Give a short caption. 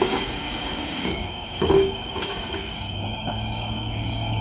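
A steady, high-pitched chorus of crickets chirping.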